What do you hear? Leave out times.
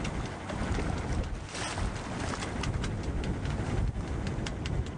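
Wind buffeting the microphone in gusts over choppy sea water splashing along the hull of a sailboat under way.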